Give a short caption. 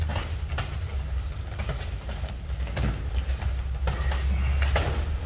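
Light MMA sparring: irregular soft thuds and slaps of boxing gloves and bare feet on foam mats, over a steady low rumble.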